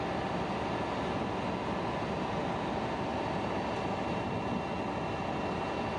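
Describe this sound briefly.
Crane truck engine running loudly and steadily while the crane lowers a steel lattice tower section, with several steady high tones over the engine noise.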